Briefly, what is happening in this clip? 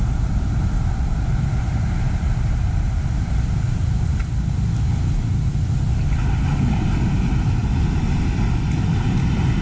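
An engine running steadily.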